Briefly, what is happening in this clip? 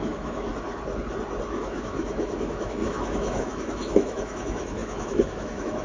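Soft, steady scratching of a coloured pencil stroking across paper.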